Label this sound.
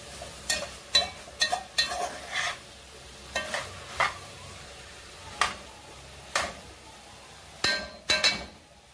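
spatula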